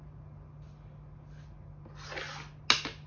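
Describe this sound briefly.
Makruk (Thai chess) pieces knocking on the board as a piece is moved.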